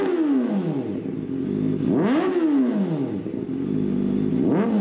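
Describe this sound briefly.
Kawasaki ZX-4RR's 399 cc inline-four idling through a short aftermarket slip-on muffler with a mesh end cap.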